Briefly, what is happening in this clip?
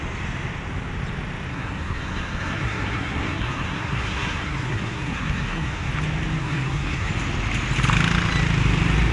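Highway traffic: heavy cargo trucks and cars passing, with the low drone of diesel engines under road noise.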